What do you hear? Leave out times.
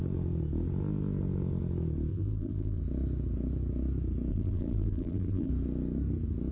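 Bajaj Pulsar NS200's single-cylinder engine through a loud aftermarket SC-Project exhaust on a moving bike.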